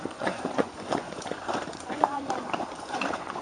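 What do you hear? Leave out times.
Cyclocross riders running and pushing their bikes up a steep slope covered in dry fallen leaves: a dense, irregular run of footsteps, crunching leaves and knocks from the bikes.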